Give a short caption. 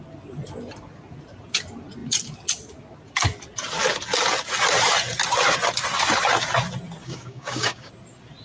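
Folding camp table's metal frame poles being taken apart, with a few sharp clicks and clacks.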